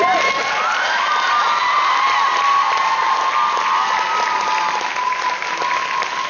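Audience applauding steadily throughout, with a long, high-pitched sustained tone that wavers slightly held over the clapping.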